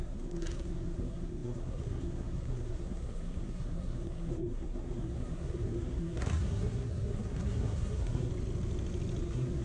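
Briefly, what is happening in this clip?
Motorcycle engine running under way with a rush of wind and road noise.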